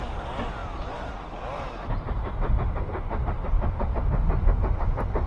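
Steam locomotive approaching under power, its exhaust beats coming in a quick, even rhythm of about five a second from about two seconds in. Before that, mixed rumbling train noise.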